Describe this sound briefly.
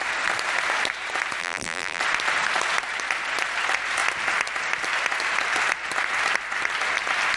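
A large theatre audience applauding.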